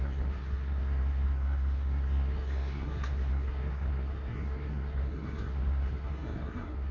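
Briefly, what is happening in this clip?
Steady low drone of an inland cargo ship's engine heard from inside the wheelhouse, with a constant hiss of wind and sea and a couple of brief knocks as the ship ploughs through rough waves.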